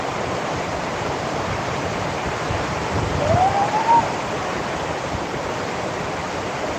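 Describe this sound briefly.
Steady rain falling, an even hiss of water.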